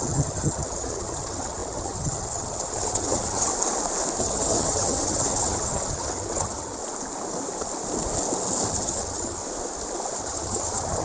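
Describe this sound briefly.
Sea water washing over shoreline rocks at high tide: a steady rush of surf.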